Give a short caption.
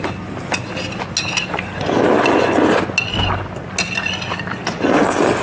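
Metal chopsticks clicking against a small ceramic dish.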